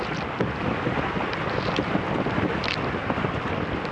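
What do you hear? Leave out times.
Wind buffeting the microphone and water rushing and splashing along the hulls of a Weta trimaran sailing fast.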